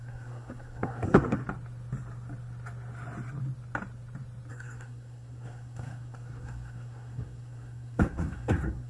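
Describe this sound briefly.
Cardboard shipping case being opened and its sealed hobby boxes handled: scattered scrapes, rustles and knocks of cardboard against cardboard and the table.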